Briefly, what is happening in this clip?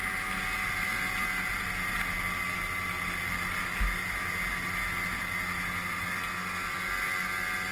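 Vintage two-stroke snowmobile engine running at a steady cruising speed, heard from the rider's seat.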